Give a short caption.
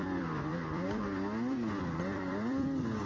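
Snowmobile engine revving up and down as the rider works the throttle through deep snow.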